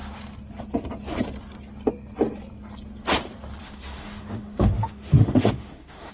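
Irregular knocks and clatters, about a dozen spread unevenly, over a steady low hum.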